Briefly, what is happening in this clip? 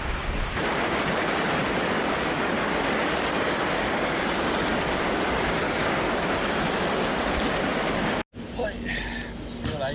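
Shallow river rushing over rocks, a steady roar of water with wind buffeting the microphone.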